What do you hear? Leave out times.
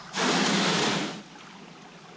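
Water splashing and washing as a canoe is paddled in to shore.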